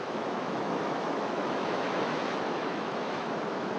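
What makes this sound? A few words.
ocean waves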